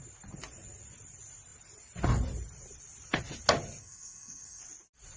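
Wooden pole ramming a packed clay-soil mix inside a wooden wall form: a dull thud a little over halfway through, followed by two sharper knocks about half a second apart, over a steady high hiss.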